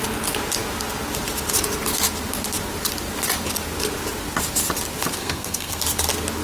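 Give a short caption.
A sheet of white paper being folded and creased by hand.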